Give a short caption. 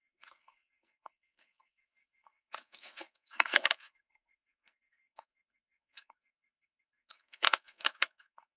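Rosin-core solder crackling in six short bursts as a soldering iron melts it onto the pads of surface-mount LEDs on a circuit board, with faint ticks between.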